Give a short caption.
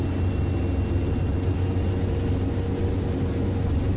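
Diesel engine of an amphibious all-terrain vehicle running steadily under load, heard inside the cab, with the rush of the water it is wading through.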